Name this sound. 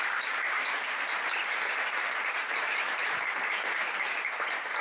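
audience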